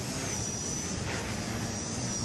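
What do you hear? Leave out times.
Walkera V120D02S electric micro RC helicopter whining in flight.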